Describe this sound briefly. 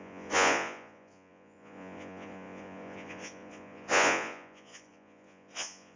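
.45-calibre Heckler & Koch UMP-type carbine fired in single shots, about sixteen in all, each a sharp crack that rings off the walls of an indoor range.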